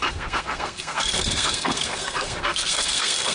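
Pit bull-type dog panting with its mouth open. The hissing breaths grow louder in two stretches, about a second in and again near the end.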